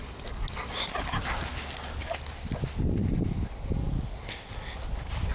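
A hound dog making short low vocal sounds, the clearest about two and a half seconds in, with a fainter one about half a second in, over low rustling.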